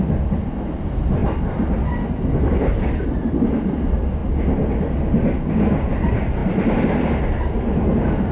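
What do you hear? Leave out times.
Passenger train running along the track, heard from on board: a steady rumble of wheels and carriage with occasional sharp clicks and knocks from the rails.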